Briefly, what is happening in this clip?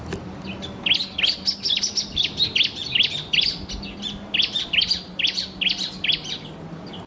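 Bar-winged prinia (ciblek) singing: runs of quick, high, repeated chirping notes, broken by short pauses.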